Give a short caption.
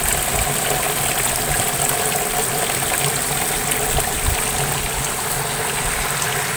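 Nutrient solution trickling steadily out of hydroponic lettuce growing channels into a collecting gutter, a continuous running-water sound.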